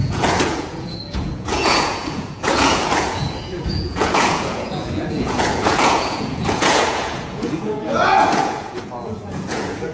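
Squash rally: a squash ball struck by rackets and hitting the court walls, sharp knocks about once a second that ring in the court, with voices in the background.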